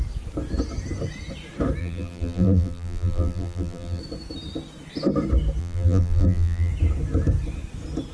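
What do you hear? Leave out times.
Close rustling and scraping of cord being wound and knotted around a wooden pole, over a steady low rumble, with small birds chirping now and then in the background.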